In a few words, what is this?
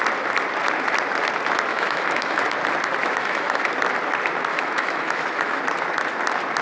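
applause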